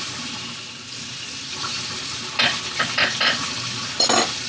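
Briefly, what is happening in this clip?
Hot tap water running into a kitchen sink while dishes are rinsed under it, with scattered clinks and knocks of the dishes against the sink.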